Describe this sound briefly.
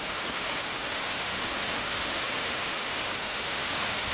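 Steady rain falling during a thunderstorm.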